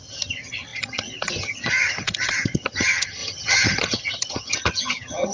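Birds calling, among them several harsh caws in the middle stretch, over scattered irregular sharp clicks.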